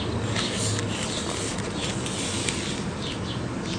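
Kinetic sand being squeezed and pressed by hand on a foam plate: faint, soft crunching and rustling touches, a few times, over a quiet background.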